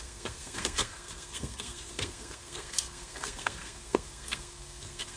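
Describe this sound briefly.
Scattered small clicks and creaks of a tight-fitting car interior trim panel and rubber door seal being worked loose by hand.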